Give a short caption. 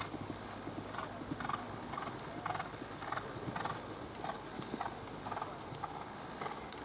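Horse cantering on a sand arena.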